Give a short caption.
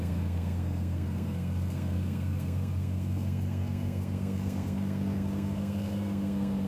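Bus engine and road noise heard from inside the cabin while driving on a highway.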